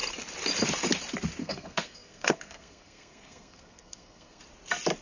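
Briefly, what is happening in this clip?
Hand rummaging through rubbish: plastic bags and packaging rustling and crinkling.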